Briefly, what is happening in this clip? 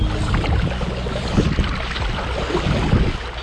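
Shallow river current rushing over stones, with wind buffeting the microphone.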